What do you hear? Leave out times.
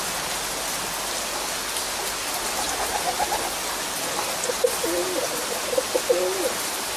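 Steady rainfall, an even hiss.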